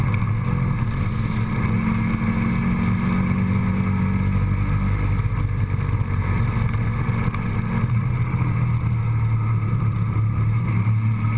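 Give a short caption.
A motor vehicle running steadily: a low engine drone whose pitch shifts slightly now and then, over steady road noise.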